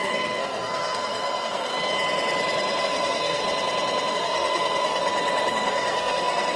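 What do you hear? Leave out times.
Graco Magnum ProX17 airless paint sprayer's electric piston pump running with a steady high whine while the spray gun is held open to prime the hose with stain.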